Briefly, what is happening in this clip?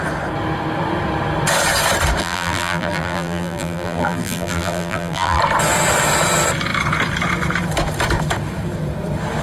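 A string of cake-making sounds.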